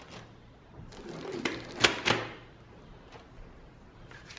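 Rubber gloves being pulled off the hands: a few short rustles and sharp clicks, most of them in the middle, with a few fainter ones near the end.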